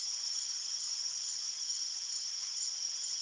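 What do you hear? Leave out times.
A chorus of crickets chirping steadily at a high pitch, several overlapping pitches sounding without a break.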